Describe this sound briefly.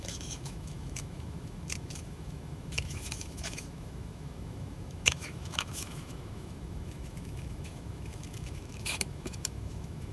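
Small craft snips cutting out a paper image: quiet, irregular snips with soft paper handling in between.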